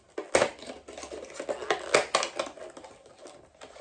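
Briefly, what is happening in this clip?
Hands unpacking a boxed reed diffuser: rustling packaging and a few sharp knocks and clicks of hard objects.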